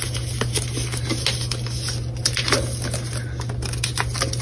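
Plain paper and plastic binder sleeves being handled: a handful of light, separate clicks and soft crinkling as sheets are slid into photocard binder pockets, over a steady low hum.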